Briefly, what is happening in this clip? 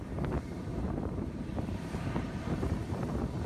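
Twin-turboprop airliner (ATR type) running on the ground, engines and propellers heard through heavy wind buffeting on the microphone.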